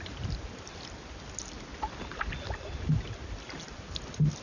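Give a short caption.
Canoe being paddled: irregular paddle splashes and drips with occasional louder knocks.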